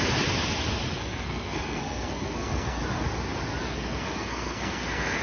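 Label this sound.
ocean surf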